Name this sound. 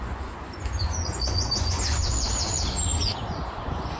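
songbird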